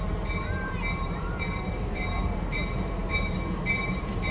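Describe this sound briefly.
Diesel locomotive creeping past at low speed with its bell ringing steadily. A heavy engine rumble and a few wheel squeals come first.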